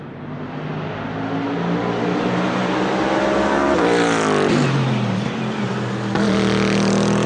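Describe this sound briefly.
Bentley Continental GT3 race car's 4.0-litre twin-turbo V8 at full race pace, its note climbing in pitch as it accelerates.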